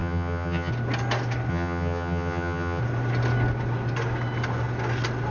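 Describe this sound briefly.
Office multifunction copier-printer running and feeding out a printed page.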